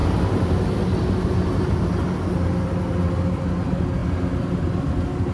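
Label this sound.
combine harvester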